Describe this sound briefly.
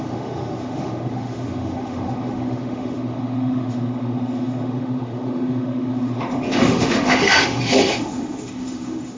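Otis elevator car running with a steady hum.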